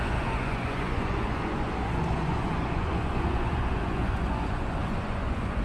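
Steady road traffic noise: a continuous rumble of passing cars with no distinct single event.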